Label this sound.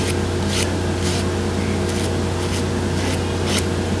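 nail file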